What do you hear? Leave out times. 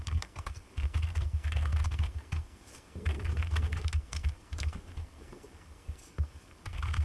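Typing on a computer keyboard.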